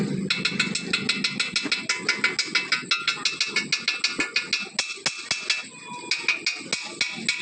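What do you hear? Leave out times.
Small chipping hammer striking the fresh weld on a steel truck rear axle housing, knocking off welding slag.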